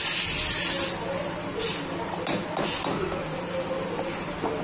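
A wooden spatula stirring boiling tomato soup in a stainless steel pot: about a second of hiss at the start, then three quick clinks against the pot about two and a half to three seconds in, with the soup boiling quietly underneath.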